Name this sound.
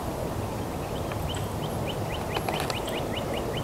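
birds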